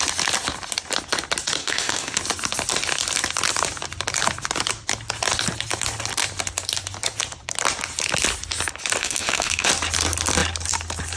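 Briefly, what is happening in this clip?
A crinkly plastic toy wrapper is handled and torn open by hand, making dense crackling and tearing.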